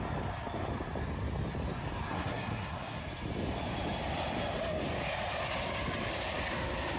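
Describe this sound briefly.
Ryanair Boeing 737 on final approach with its two jet engines running at landing power.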